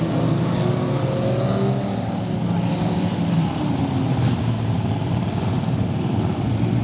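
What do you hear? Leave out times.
Powerboat engines running at speed in a steady drone whose pitch wavers slightly, over the rush of wind and water.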